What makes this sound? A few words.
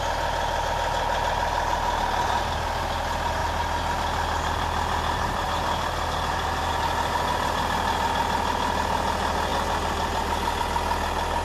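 truck engine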